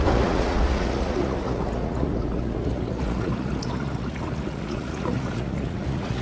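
Running water, a steady rush with a deep rumble beneath it, a little louder in the first second.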